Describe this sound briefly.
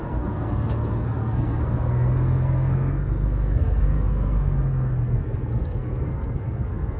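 Car driving, heard from inside the cabin: a steady low engine hum under road and tyre noise.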